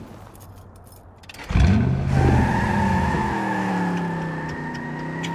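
A car engine sound comes in suddenly about one and a half seconds in, then runs on as a steady note whose pitch slowly falls, with a few light clicks over it.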